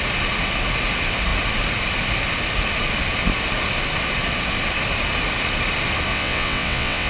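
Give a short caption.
Water pouring over a river weir and churning through its fish pass: a steady noise of falling water that does not change.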